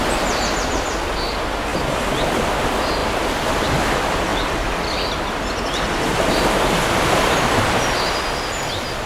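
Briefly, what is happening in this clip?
Steady noise of surf and wind on a beach.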